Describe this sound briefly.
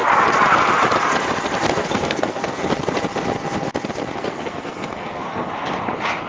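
Steady rush of road and wind noise from a vehicle pacing a freight train, mixed with the running of the Union Pacific diesel locomotives alongside.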